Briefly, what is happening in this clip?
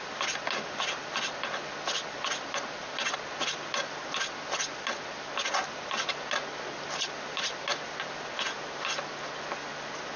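A chef's knife chopping squid into rings on a wooden cutting board.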